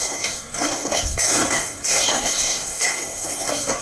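Metal spatula stirring dry moong dal around a metal kadai while the dal dry-roasts: a gritty rustle of the lentils with metal scraping on metal. The sharpest strokes come about two, three and four seconds in.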